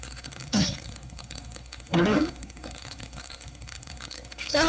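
Two short knocks about a second and a half apart, then a loud, held pitched sound starting near the end.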